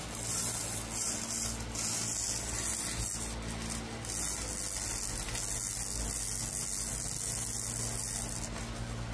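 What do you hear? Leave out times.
Laser cleaner ablating oil and grime off a Porsche steel connecting rod.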